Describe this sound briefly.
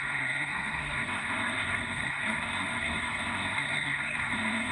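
Motorcycle engine running on the move, its pitch falling and rising again several times as it slows and revs back up, over a steady rush of wind and road noise.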